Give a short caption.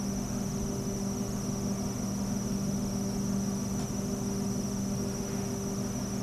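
Steady background hum with a thin, high-pitched whine above it, unchanging throughout, with no distinct events.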